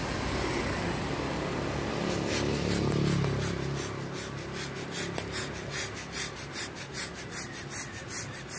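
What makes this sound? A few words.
balloon pump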